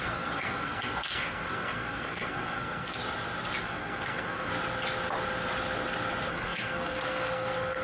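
Irregular clicks and taps of dogs' claws on a hard floor as they shift about, with a sharper cluster about a second in and single clicks later, over a faint steady hum.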